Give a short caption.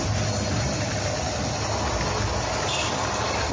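Water from a handheld shower head spraying in a steady hiss onto a kitten and the bathtub floor.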